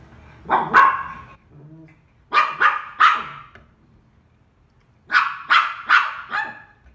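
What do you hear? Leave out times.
A dog barking repeatedly, in quick runs of three to six barks with short pauses between them.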